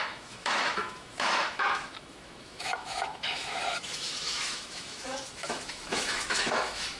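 Kitchen knife slicing tomatoes on a wooden cutting board, the blade knocking on the board in sharp, irregular strikes.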